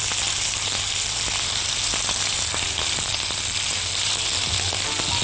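Small bone-in lamb steak pieces searing in hot butter in a frying pan: a steady sizzle with many small crackles and pops, as the pieces are turned over with tongs.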